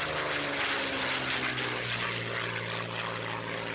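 Propeller aircraft engine running, a steady drone whose pitch shifts slightly partway through.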